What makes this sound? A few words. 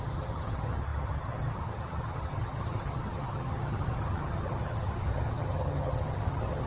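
insects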